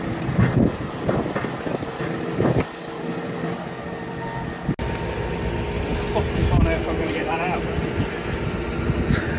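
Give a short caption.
Centurion tank being winched up a steel low-loader ramp.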